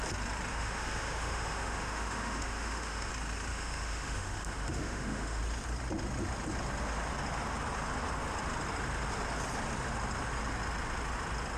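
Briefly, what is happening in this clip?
Wind rumbling on the microphone of a bicycle-mounted camera while riding on a town road, mixed with the noise of passing cars and vans.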